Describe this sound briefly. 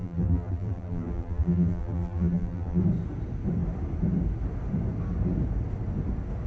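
Suin–Bundang Line electric commuter train running, heard from inside the carriage as a steady low rumble.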